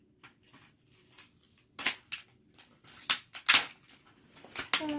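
Small cardboard box being opened by hand: scattered rustles with sharp snaps and tearing of the card flap, the loudest about two seconds in and again around three and a half seconds.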